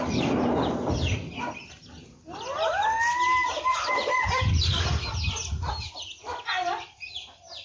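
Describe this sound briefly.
Domestic chickens.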